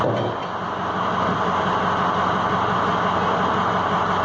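A sledgehammer strikes metal on the tractor once, with a short ring, about a quarter-second in, over a steady mechanical running noise in the shop.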